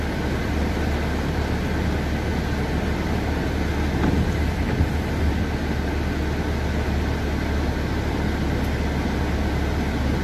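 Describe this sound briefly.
Inside a car's cabin in the rain: the steady low rumble of the engine and of tyres on a wet road, with rain hitting the windshield and roof. A few slightly louder moments stand out along the way.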